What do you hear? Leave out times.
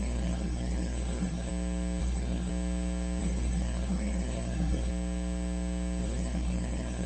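Steady low electrical mains hum with a faint hiss, unchanging throughout.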